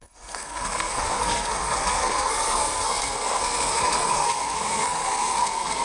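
Small 16mm-scale live-steam locomotive running along garden track: a steady hiss of steam with faint clicks from wheels and running gear, starting suddenly just after the beginning.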